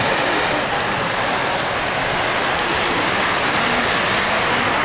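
Model train rolling along a layout's track: a steady rumble and hiss of wheels on rail.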